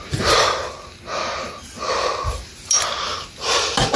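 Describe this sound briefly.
Handling noise around a brass alto saxophone: sharp clicks and clacks of its keys and body being touched and moved, with a few dull knocks.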